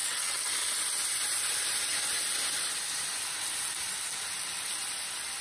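Salmon searing in a very hot grill pan as orange sauce is poured over it: the liquid hits the hot metal and sizzles with a loud hiss that swells about a second in, then eases to a steadier frying sizzle.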